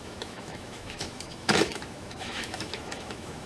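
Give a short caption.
Hot Wheels die-cast toy cars clicking and clattering against an orange plastic track as they are set into the starting gate. A handful of sharp clicks come at irregular intervals.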